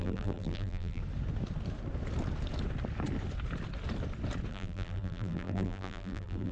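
Wind buffeting the microphone over a mountain bike rolling down a dirt trail, with frequent short clicks and rattles from the bike and the ground.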